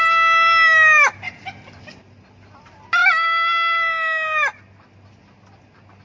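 Rooster crowing: two long, loud crows about two seconds apart, each held on one pitch and dropping off at the end.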